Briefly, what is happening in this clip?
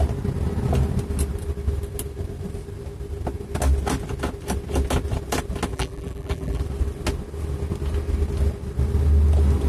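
Scattered light clicks and taps of a screwdriver and small screws against a laptop's base panel as the screws are driven back in, with a few sharper knocks. A faint steady hum underneath.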